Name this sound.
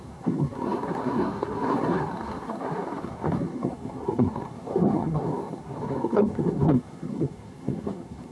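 waves on boat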